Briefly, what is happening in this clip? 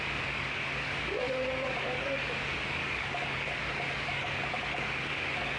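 Steady background hiss.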